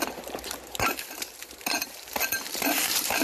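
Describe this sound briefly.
Small hand digging tool scraping and chopping into dry sandy soil, many short scrapes and knocks in an irregular run, digging out a metal detector target.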